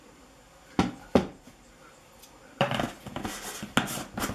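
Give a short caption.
Plastic screw lid of a large whey protein tub being put back on: a few sharp knocks.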